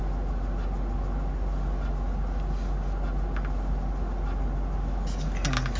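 Steady low hum inside a car cabin, with a few faint clicks of small objects being handled.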